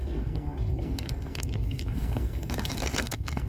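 Soft plastic wrapper of a pack of cleansing face wipes crinkling as it is handled: a run of small crackles, busier in the second half.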